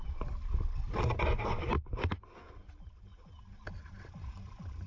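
Wooden dugout canoes being paddled: splashes and sharp knocks of the paddles in the first two and a half seconds, then quieter water sounds, over a steady low rumble.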